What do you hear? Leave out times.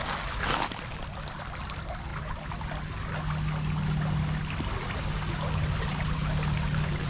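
Creek water running and trickling over a pebble bed where two forks of the creek meet, a steady rush.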